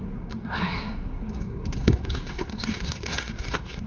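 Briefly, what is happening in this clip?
Chewing on frozen food.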